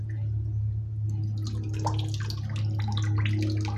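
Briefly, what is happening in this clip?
Raw tripe being washed by hand in a plastic basin of water: irregular sloshing, squelching and water dripping and splashing back into the basin. A steady low hum runs underneath.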